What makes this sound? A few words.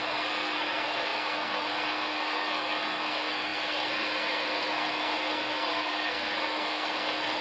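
heat gun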